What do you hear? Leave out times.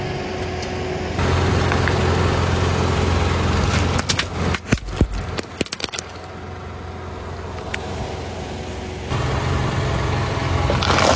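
Car engine idling at a low steady hum while the car's tyre crushes small objects.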